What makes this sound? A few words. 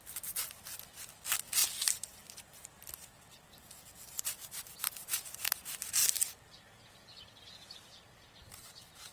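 onion peeling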